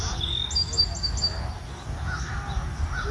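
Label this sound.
bird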